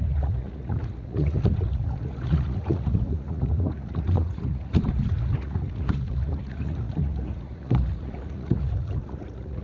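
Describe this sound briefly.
Wind buffeting the microphone of a kayak-mounted camera at sea, a gusting low rumble, with scattered small knocks and splashes of water against the kayak's hull.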